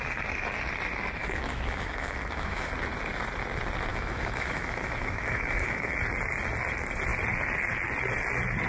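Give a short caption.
Heavy rain falling in a steady hiss.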